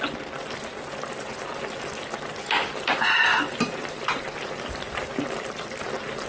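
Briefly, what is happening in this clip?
Mukbang eating sounds: metal chopsticks clicking against bowls and side dishes, with soft chewing of braised kimchi and pork, as many small scattered clicks.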